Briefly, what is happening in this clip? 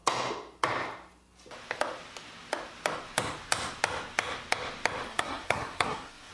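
Hand plane taking repeated rasping strokes across the tenons of a tabletop's breadboard tongue.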